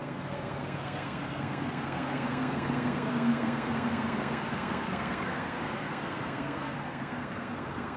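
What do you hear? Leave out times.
Rubber-tyred Montreal Metro train running in the station: a steady rumble with an electric motor hum.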